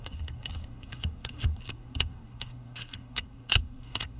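Wing nut being spun loose by hand on the threaded hook that holds a 2017 Chevy Silverado's stowed jack, giving a run of irregular light clicks and ticks, about three to five a second.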